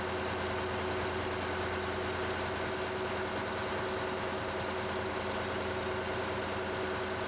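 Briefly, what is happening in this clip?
Detroit Diesel 12V92TA twin-turbo two-stroke V12 diesel idling steadily and evenly after a cold start at about 1 °C without glow plugs or any cold-start aid.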